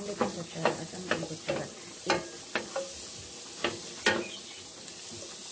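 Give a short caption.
Chopped garlic and onion sizzling in melted margarine in a square nonstick pan, with a wooden spatula stirring and knocking against the pan many times.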